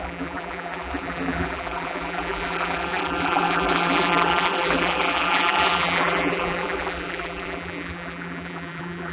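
A car passing on a wet road: the hiss of its tyres on the slushy asphalt swells to a peak about five or five and a half seconds in, then fades away.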